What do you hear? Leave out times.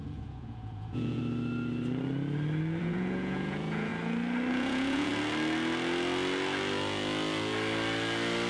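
Lexus 1UZ V8 in a Mazda B2200 pickup making a pull on a chassis dyno.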